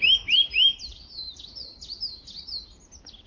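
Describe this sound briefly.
Birdsong.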